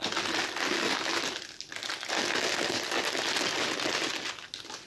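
Crinkling of food wrapping being handled and opened, a dense run of crackles that dips briefly about two seconds in and tails off near the end.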